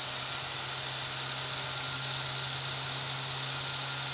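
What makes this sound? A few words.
car engine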